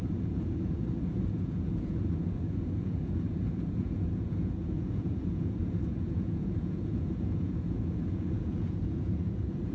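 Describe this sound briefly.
Steady low rumble inside the cabin of an Airbus A321-231 climbing shortly after takeoff: its IAE V2500 engines and the airflow past the fuselage, unchanging throughout.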